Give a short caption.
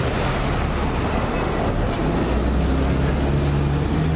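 Diesel double-decker buses, Alexander Dennis Enviro400s, running as they pull away and pass close by, over steady street traffic noise.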